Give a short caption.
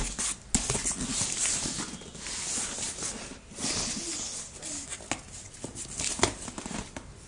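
Packing tape on a cardboard shipping box being slit and scraped with scissors, with irregular knocks and rubbing of cardboard as the box is handled and turned over.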